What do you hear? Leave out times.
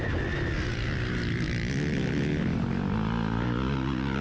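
Motocross ride on a Stark Varg electric dirt bike, heard from the rider's camera: steady wind and track rush. Over it, motorcycle engine pitch keeps rising and falling as the throttle opens and closes.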